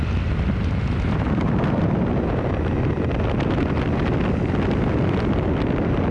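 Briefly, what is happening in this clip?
Wind rushing over the camera microphone while riding a Honda CRF250 Rally motorcycle.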